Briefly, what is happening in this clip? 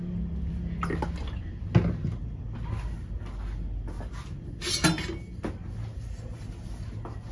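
Light kitchen knocks and clatters as cooking oil is squeezed from a plastic squeeze bottle into an empty steel wok and the bottle is set back down.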